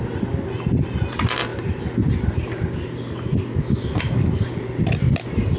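Small plastic cup knocked and slid on a tile floor: several sharp, irregularly spaced taps and clicks, over a steady low hum.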